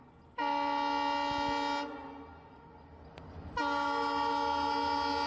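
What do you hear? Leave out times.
Indian Railways electric locomotive's horn sounding in long, steady blasts: three long ones, the third the longest.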